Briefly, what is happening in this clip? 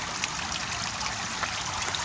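Water steadily trickling and dripping into shallow plastic tubifex-worm culture trays, drops splashing on the water surface.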